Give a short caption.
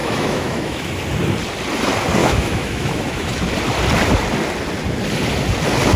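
Lake Erie waves washing onto the shore, rising and falling in swells, with wind buffeting the microphone.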